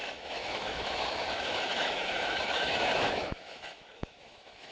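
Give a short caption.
Skis hissing and scraping over snow as the skier turns downhill, the noise swelling and fading with each turn.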